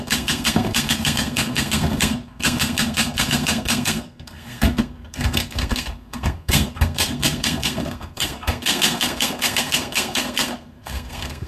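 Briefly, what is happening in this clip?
Olympia SM3 manual portable typewriter.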